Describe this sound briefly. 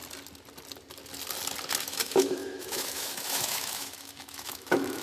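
Hard plastic clicking and knocking in scattered single strokes as a large plastic surprise egg is handled.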